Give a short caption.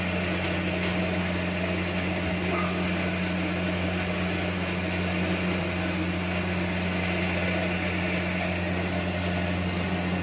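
A steady low hum that never changes.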